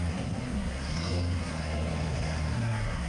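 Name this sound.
forklift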